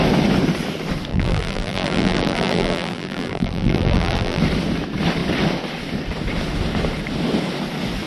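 Skis scraping and carving over cut-up piste snow, the hiss swelling with each turn, mixed with wind buffeting the camera's microphone. A sharp click sounds a little under three and a half seconds in.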